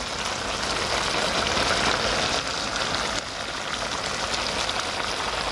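Spicy braised pork backbone sizzling and bubbling in its thick chili sauce in the pan: a steady crackling hiss that cuts off suddenly at the end.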